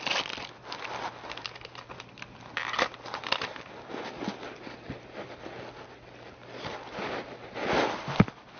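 Foil Pokémon TCG booster pack wrapper being torn open and crinkled in the hands, a busy crackling with a louder burst of crinkling near the end.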